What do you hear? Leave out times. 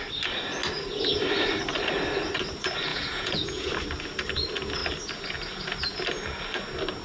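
Pet ferrets playing, with a few loud, sharp, high-pitched squeals.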